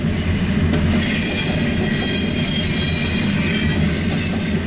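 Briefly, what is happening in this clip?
Pan Am Railways freight train 23K's intermodal cars rolling past: a steady low rumble of steel wheels on the rails.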